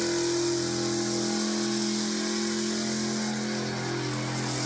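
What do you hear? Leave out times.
Pulling truck's engine held at high revs at full throttle through a pull.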